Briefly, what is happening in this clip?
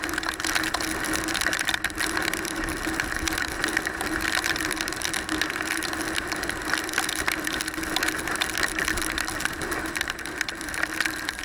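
Rush of wind and crackling spatter of rain on a motorcycle-mounted camera while riding in heavy rain, with the motorcycle's engine running steadily underneath as a low, even hum.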